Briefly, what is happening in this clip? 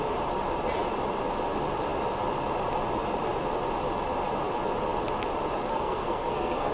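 Steady drone of a double-decker bus heard from inside on the top deck, its engine running with a constant hum and a few faint clicks and rattles.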